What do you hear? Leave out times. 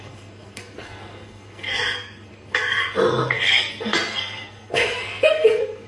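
Eating at a table: a spoon clicking and scraping against a plate and bowl, with mouth sounds of chewing in between, over a steady low hum.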